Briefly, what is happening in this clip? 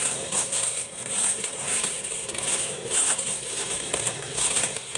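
Backpack brush cutter's small petrol engine running under load, its pitch wavering up and down as the throttle is worked, while the cutting head slashes through tall grass with a steady hiss and rapid ticking from stems being hit.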